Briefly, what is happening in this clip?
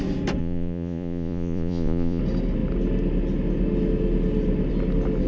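JCB 541-70 Agri Pro telehandler's diesel engine running, heard from inside the cab, with a hydraulic whine whose pitch shifts as the boom is worked on the joystick and lowered.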